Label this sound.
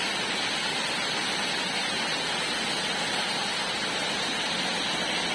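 waterfall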